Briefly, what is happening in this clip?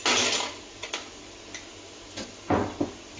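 Clinks, clicks and knocks of kitchen utensils against pots and containers while seasoning a pot of soup.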